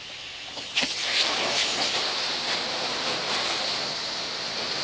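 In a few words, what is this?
hose spray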